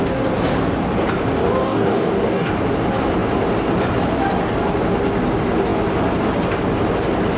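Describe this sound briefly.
Wire nail making machine running at speed.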